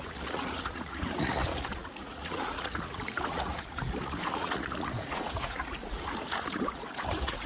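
Kayak paddle blades dipping into and splashing through river water, stroke after stroke.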